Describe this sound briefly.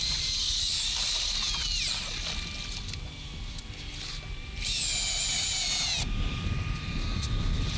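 Hand-cranked ice auger boring through lake ice.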